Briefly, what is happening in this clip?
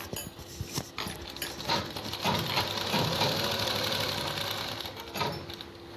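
Domestic sewing machine stitching fabric, running in two spells.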